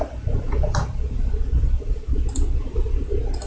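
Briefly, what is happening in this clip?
A few short, faint clicks over a low background rumble.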